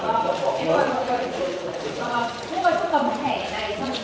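Several people talking in a corridor, over footsteps tapping on a hard stone floor.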